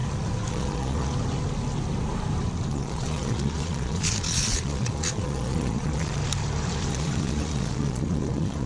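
Small fishing boat's motor running steadily under way, mixed with wind on the microphone and water noise. A few short hissing bursts come a little past the middle.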